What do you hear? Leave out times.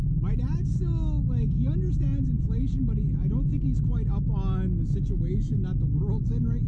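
Steady road and engine rumble inside the cabin of a moving Honda car, with a man's voice talking on and off over it.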